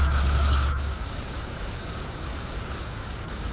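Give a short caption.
Meadow insects, crickets and the like, chirring steadily in high, continuous trills, one of them pulsing rapidly.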